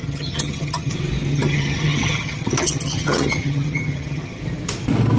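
Yamaha Mio i 125 scooter's single-cylinder four-stroke engine running steadily at idle, with a few sharp clicks over it. About five seconds in it gets louder and closer as the scooter is ridden.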